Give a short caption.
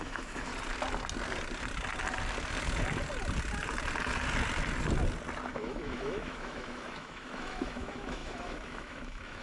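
Mountain bike riding over a dirt and rock singletrack trail: knobby tyres rolling, with scattered clicks and knocks from the bike rattling over bumps.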